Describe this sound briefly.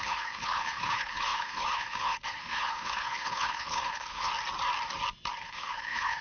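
1Zpresso hand coffee grinder cranked steadily, its burrs crunching coffee beans in a fast, rattling rhythm with two brief breaks.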